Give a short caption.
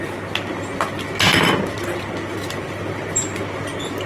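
Plastic casing of an old mobile phone wall charger being pried and pressed open with a screwdriver.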